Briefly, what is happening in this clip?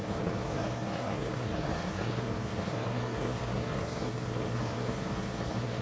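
A steady mechanical drone with a low hum.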